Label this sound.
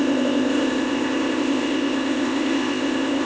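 lathe motor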